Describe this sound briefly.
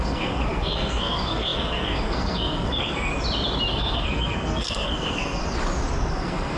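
A songbird singing a long run of short high notes, some stepping down in pitch, over a steady low background rumble.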